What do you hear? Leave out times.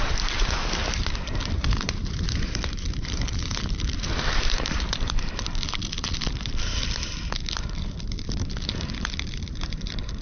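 Wood campfire of split logs burning, crackling with frequent sharp pops and snaps.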